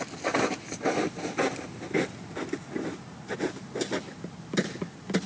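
Footsteps in snow: a run of irregular crunching steps that grow fainter as the walker moves away, then a few sharp clicks near the end.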